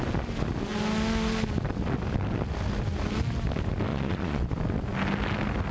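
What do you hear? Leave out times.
Camera quadcopter's motors and propellers whirring steadily, with wind buffeting the microphone; the pitch shifts up and down now and then as the drone manoeuvres.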